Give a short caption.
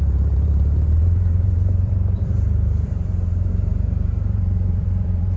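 Short-wheelbase Jeep TJ engine running at low revs while crawling up a steep rock ledge.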